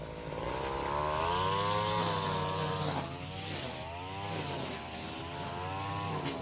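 A small two-stroke brush cutter engine revving up and down again and again as the throttle is worked, its pitch climbing for a second or so and then dropping.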